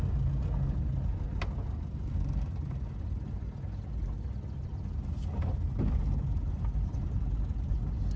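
A 1960s Austin Cambridge being driven, its engine and road noise heard from inside the cabin as a steady low rumble.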